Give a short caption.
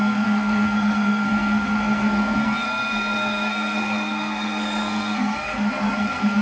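Snapmaker 2.0 A150 laser module working: a steady cooling-fan hum under the whine of the stepper motors moving the head.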